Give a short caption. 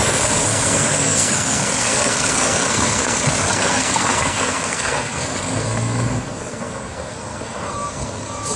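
Heavy diesel garbage-truck engines running.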